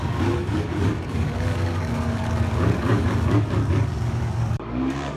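Monster truck engines running, a loud, deep steady rumble that drops away suddenly near the end.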